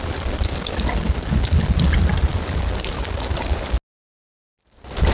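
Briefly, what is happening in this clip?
Outdoor ambience through a trail camera's built-in microphone: a steady low rumble and hiss with a patter of scattered light ticks.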